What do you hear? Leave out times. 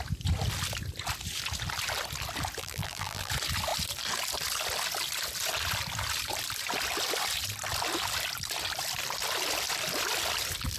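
Hands sloshing, splashing and squelching through shallow muddy water and soft mud in a flooded rice paddy, in an irregular run of small splashes and dribbles.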